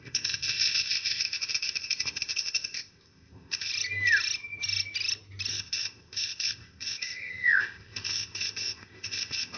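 Fledgling woodpecker calling nonstop: a fast run of high chirps, about ten a second, breaks off briefly, then comes back as slower repeated chirps, twice with a downward-sliding note.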